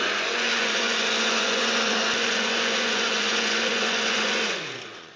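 Countertop blender with a glass jar running steadily at speed, blending a thick cream-cheese and gelatin cheesecake filling. Near the end it is switched off and the motor winds down, its pitch falling as it fades.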